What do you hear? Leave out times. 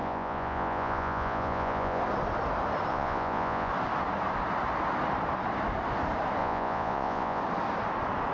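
Steady motorway traffic: tyre roar and engines of cars and lorries driving past. The noise swells and eases as vehicles come and go.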